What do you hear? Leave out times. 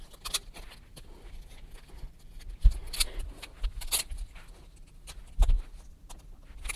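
Crinkling and clicking of iron-on vinyl cutouts on stiff clear plastic carrier sheets as they are handled and laid onto a sweatshirt, with a few soft thumps as they are set down.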